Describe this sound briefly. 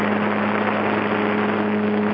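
HobbyZone Super Cub's brushed electric motor and propeller whining steadily in flight, heard from a camera on board the plane, with a rush of air over the airframe. The pitch holds steady throughout.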